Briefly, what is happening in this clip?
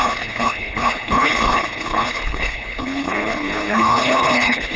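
Dirt bike engine, heard from on board, revving up and down over and over as the rider opens and closes the throttle and shifts through the gears.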